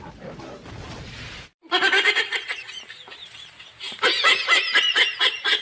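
Chickens clucking and squawking in quick, overlapping short calls, starting about two seconds in after a rumbling noise cuts off.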